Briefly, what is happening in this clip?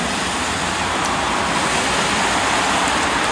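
Union Pacific diesel locomotives leading a double-stack container train as they approach, a steady engine rumble under a broad, even hiss.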